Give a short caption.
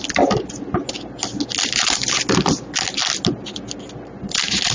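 Foil trading-card packs crinkling in the hands and being snipped open with scissors, with cards sliding out.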